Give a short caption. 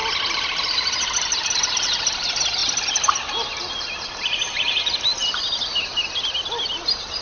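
Several small birds singing and calling at once: quick high trills and chirps overlapping over a faint steady outdoor background.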